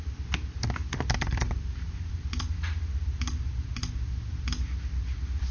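Computer keyboard typing a quick run of keystrokes about half a second in, then single mouse clicks about every half second, over a low steady hum.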